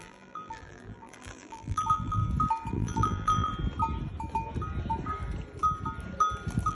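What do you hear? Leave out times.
Small bells worn by livestock clinking irregularly and repeatedly as the animals move.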